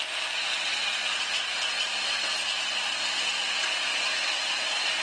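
Countertop blender running steadily, blending a smoothie.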